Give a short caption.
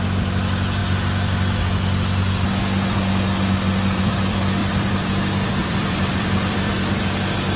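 1950 Farmall Cub's four-cylinder flathead engine running steadily, just started after restoration on a new carburetor.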